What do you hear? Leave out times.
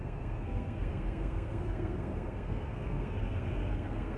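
A car driving, with a steady rumble of engine and road noise.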